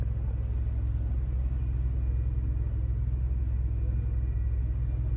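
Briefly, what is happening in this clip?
Tour boat's engine running with a steady low drone.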